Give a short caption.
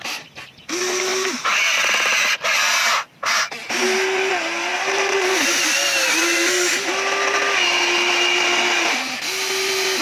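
Small electric motors of a remote-control toy excavator whining as it works its boom, arm and bucket, the pitch shifting up and down with each movement.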